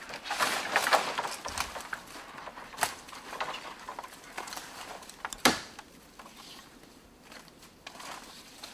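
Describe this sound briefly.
Freshly cut green bamboo poles knocking and clattering against each other as they are handled and stacked: irregular hollow knocks, bunched in clusters, with rustling in between.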